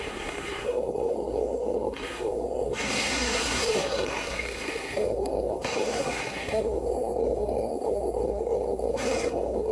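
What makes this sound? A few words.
RC excavator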